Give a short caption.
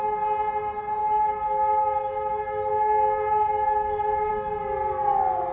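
An E57 motor siren and an SES 600 siren sound together as a steady, slightly dissonant chord.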